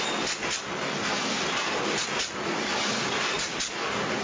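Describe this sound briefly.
Pneumatic C-ring gun firing over and over, each shot a sharp metallic snap as it clinches a C-ring around the spring unit's border wire, in quick succession, with a faint air hiss and a steady low hum underneath.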